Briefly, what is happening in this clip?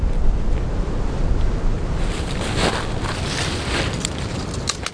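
Small stick campfire catching and crackling, with scattered sharp pops and snaps, while gusts of wind rumble on the microphone.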